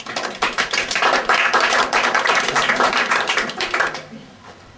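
Applause: many hands clapping for about four seconds, then dying away.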